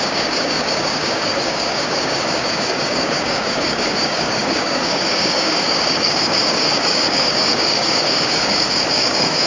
Fiume Sosio e cicalìo in un pomeriggio d'Estate